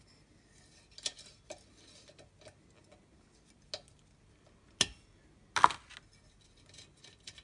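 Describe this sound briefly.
Small metal clicks and clinks of a T25 Torx bit worked by hand in the screws of a chrome silencer's end plate as the screws are undone.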